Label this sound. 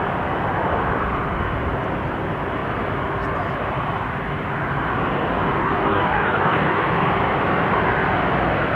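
jet airliner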